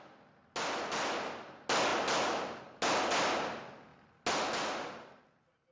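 Semi-automatic pistol shots echoing in an indoor range: three quick pairs about a third of a second apart, then a single shot near the end. Each report rings off the walls for about a second.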